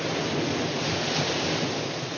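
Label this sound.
ocean waves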